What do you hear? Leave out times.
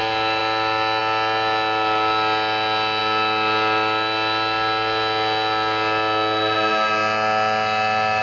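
Small petrol engine of a two-man hand-held tea harvester running at steady high revs as the cutter is carried across the tops of the tea bushes.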